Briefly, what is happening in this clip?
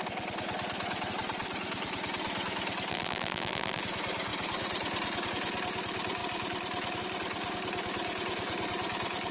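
Old single-cylinder diesel engine running steadily while it drives an irrigation water pump, with a fast, even beat, running smoothly.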